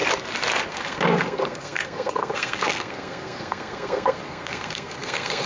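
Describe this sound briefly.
Plastic packaging crinkling and rustling as a plastic mailer and clear plastic bags are handled and opened.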